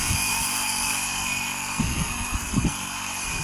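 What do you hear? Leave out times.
Small petrol engine of a backpack mist-blower sprayer running steadily at high speed, spraying pesticide, and growing fainter as the operator walks away down the field.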